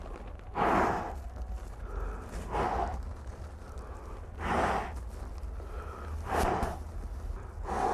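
A young man breathing hard in panic, one loud, rough breath about every two seconds.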